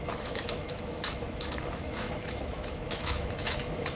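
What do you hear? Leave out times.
Loose gravel stones clicking and scraping against each other and a small hand tool as it digs into a gravel bed.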